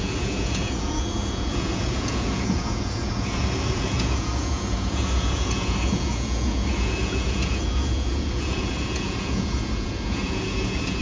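UV flatbed printer printing on a plywood sheet: the print-head carriage sweeps back and forth in passes about a second long, a high whine coming and going with each pass over a steady machine hum.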